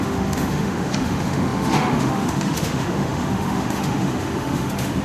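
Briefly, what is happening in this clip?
Street fire crackling.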